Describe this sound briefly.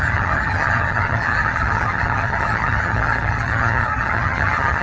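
A large flock of geese honking continuously, many calls overlapping into one steady clamour, with a steady low rumble underneath.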